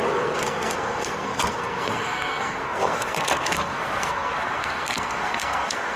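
Utility knife scoring and cutting an asphalt roofing shingle to length: small clicks and scrapes as the blade and shingle are handled, with a longer, louder scrape near the end.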